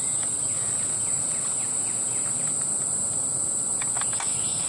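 Steady high-pitched drone of insects. About four seconds in come a couple of small clicks and one sharp click from the rifle being handled.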